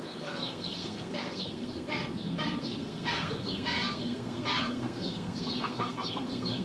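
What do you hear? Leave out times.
Many birds calling: a dense series of short, high chirps throughout.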